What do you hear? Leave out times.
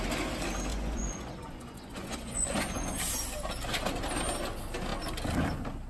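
Mack automated side-loader garbage truck running with a steady low diesel rumble.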